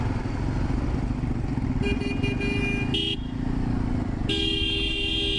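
A vehicle horn gives a burst of short toots about one and a half seconds in, then a long honk from about four and a half seconds in. Under it is the steady rumble of a motorcycle engine and wind on a ride over a rough road.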